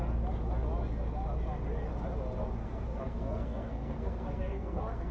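Crowd chatter: overlapping voices of many people, none clear enough to make out, over a steady low rumble.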